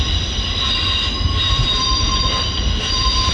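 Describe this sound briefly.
Electric multiple unit's steel wheels squealing against the rails as the train moves through the station.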